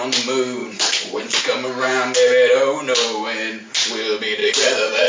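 A man singing a wordless intro tune, with sharp slaps keeping a steady beat about three times every two seconds.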